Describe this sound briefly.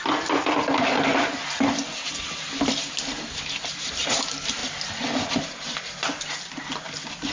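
Irregular splashing of water with clatter and knocks of things being handled and washed.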